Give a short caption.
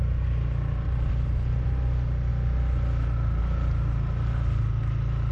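Dinghy outboard motor running steadily under way, with hull and water noise.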